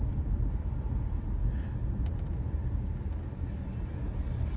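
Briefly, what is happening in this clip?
A car driving through city traffic: a steady low rumble of engine and road noise, with the traffic noise swelling louder a few times.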